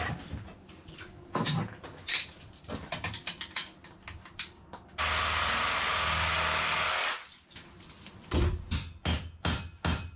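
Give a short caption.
Hammer striking at a steel well casing: scattered knocks.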